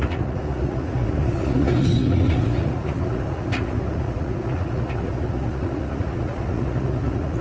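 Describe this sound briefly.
Steady low rumble of a moving Amtrak passenger train, heard from inside the rear car with the recorder pressed against the back window, with occasional faint clicks.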